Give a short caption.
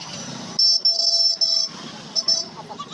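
A vehicle horn honking on a busy street.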